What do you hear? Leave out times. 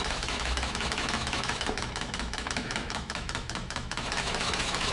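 Homemade plastic-syringe piston engine with a wire crank and CD flywheel, running on air blown into it through its tube.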